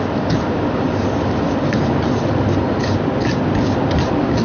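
Stirring a gritty homemade salt-and-toothpaste play-clay mixture: steady scraping and rubbing with irregular light clicks.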